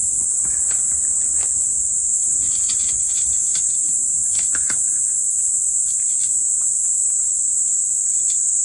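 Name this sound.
insects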